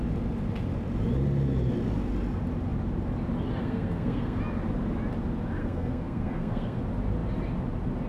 Hualien Station, Taiwan - Outside the station
Outside the station, Traffic Sound, Tourists
Zoom H2n MS+XY
29 August 2014, 10:47